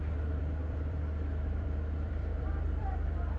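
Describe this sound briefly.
A steady low hum throughout.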